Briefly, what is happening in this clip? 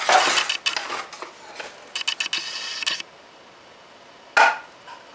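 Small laser-cut plywood box being handled and its lid opened: wooden parts scraping and rattling in short bursts.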